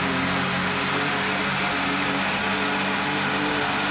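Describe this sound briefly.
International Harvester tractor engine running steadily under load, driving a pull-type forage harvester that is chopping standing corn into silage. It is heard through a vehicle cab's window.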